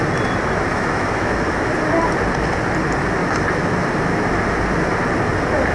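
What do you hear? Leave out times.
Steady background hiss of room or street noise.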